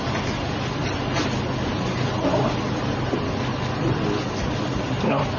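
Room tone with a steady low hum and faint murmuring voices, broken by one short, sharp sound about five seconds in.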